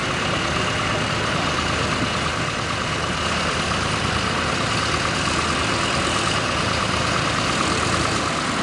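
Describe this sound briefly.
Diesel farm tractor engines working under load as they pull reversible ploughs through stubble.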